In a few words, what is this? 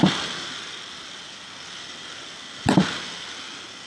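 computer mouse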